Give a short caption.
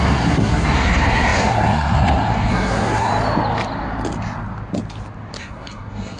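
A motor vehicle passing by.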